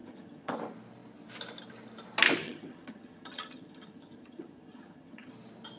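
Pool shot: the cue tip strikes the cue ball with a sharp click about half a second in, and the balls knock together and against the table. The loudest clack comes about two seconds in, followed by a few lighter clicks.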